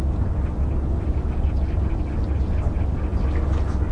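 Wind buffeting the microphone: a steady, loud low rumble with no distinct events.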